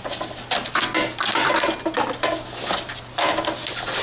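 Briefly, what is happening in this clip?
Light wooden clicks, taps and rubbing as a thin 5x5 mm lime-wood strip is handled and laid into a wooden rib jig, with a few sharper knocks among them.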